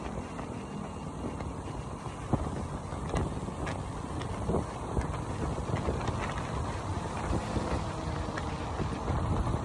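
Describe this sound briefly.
Motorbike riding through city traffic: engine and road noise with wind rumble on the microphone.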